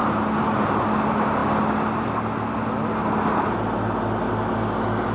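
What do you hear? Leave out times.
Cold planer's diesel engine running steadily under load.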